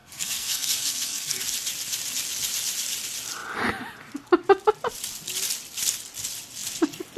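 Crinkly rustling of a shiny plastic curled-ribbon gift bow being handled and pressed onto a baby's head, in two stretches. Short bursts of soft laughter come in between.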